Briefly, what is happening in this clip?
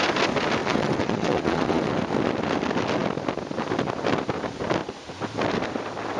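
Tow boat's engine running steadily under way, with water rushing in its wake and wind buffeting the microphone.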